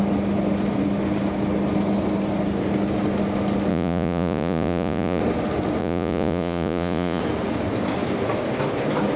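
Traction elevator car travelling in a deep shaft: a steady rumble with a low hum that stops about halfway through.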